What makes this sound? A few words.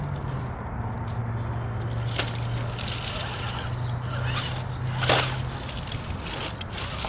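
RC car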